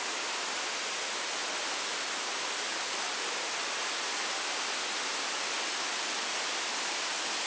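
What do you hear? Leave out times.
Loud, steady rush of a waterfall: white water pouring and churning over rocks.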